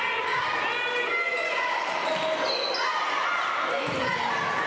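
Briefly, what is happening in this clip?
Basketball game sounds in a large, echoing gym: players and spectators calling out over one another, with a ball bouncing on the hardwood floor now and then.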